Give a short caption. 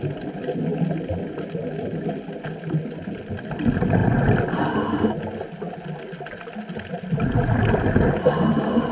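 Underwater sound of a scuba diver breathing through a regulator.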